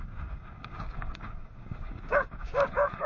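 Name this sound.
dog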